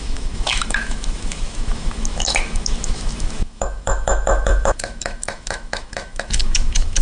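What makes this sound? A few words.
whisk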